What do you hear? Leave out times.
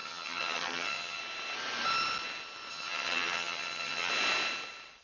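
Portable AM radio picking up interference from a TV remote control held against it and pressed: a sharp click.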